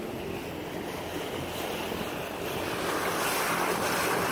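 Water rushing and splashing against the side of a moving motorboat's hull, with wind on the microphone and the boat's engine humming low underneath. The splashing grows louder about three seconds in.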